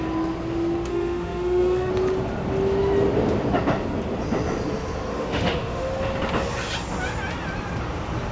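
Keikyu New 1000 series EMU with Toyo IGBT-VVVF inverter, heard from inside the car as it accelerates: the inverter and traction motor whine rises in pitch in steps over the steady running rumble of the wheels, with a few rail-joint clicks about three and a half to five and a half seconds in.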